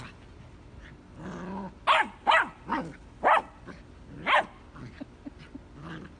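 Vizsla puppy giving a short low growl, then barking five times in sharp, high puppy barks over the next few seconds.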